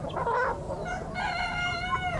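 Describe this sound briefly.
A flock of backyard chickens clucking steadily.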